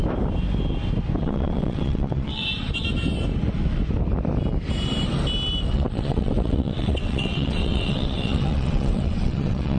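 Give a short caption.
Steady rumble of city road traffic heard from a moving vehicle.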